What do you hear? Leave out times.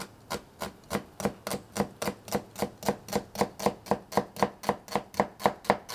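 Chef's knife slicing through a halved onion onto a wooden chopping board.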